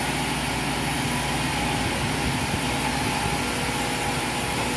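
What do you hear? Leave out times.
Large band sawmill running and ripping a red oak log: a steady, loud machine drone with the blade sawing through the wood.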